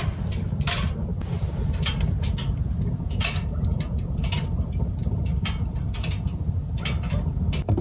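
Wood fire burning in a camping wood stove, crackling with irregular sharp pops over a steady low rumble, one louder pop near the end.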